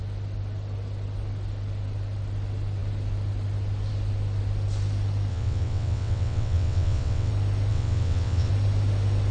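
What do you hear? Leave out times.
Steady low hum that grows gradually louder.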